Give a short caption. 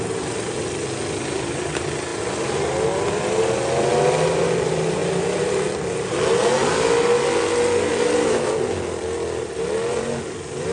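Several demolition derby cars' engines revving high and dropping back over and over, their pitches overlapping as the cars spin their wheels in the mud and push against each other.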